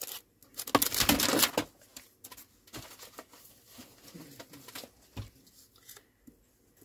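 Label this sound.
paper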